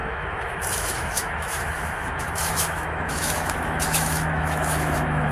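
Footsteps crunching through dry grass and fallen leaves, with irregular small crackles. Under them a steady low hum comes in about two seconds in and grows louder.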